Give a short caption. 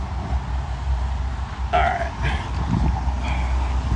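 Phone microphone handling noise over a steady low rumble.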